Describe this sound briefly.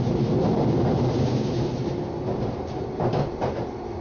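London Underground 1972 Stock train running between stations, heard from inside the car.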